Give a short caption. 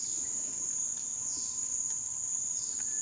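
Dense insect chorus: a steady, shrill, high-pitched drone.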